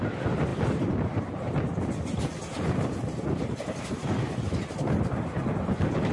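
An express train's coaches pass close by on the adjacent track while the train being filmed from also runs. The result is a steady rushing rail noise with a faint rapid clatter of wheels, and wind on the microphone.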